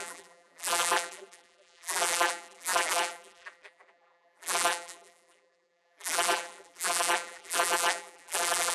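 Belt-fed machine gun firing a series of about nine short bursts with brief pauses between them, the last burst near the end the longest at about a second.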